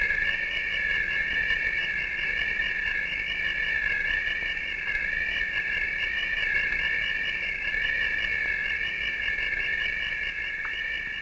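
Steady chorus of rainforest insects: several high-pitched tones held together without a break, wavering slightly.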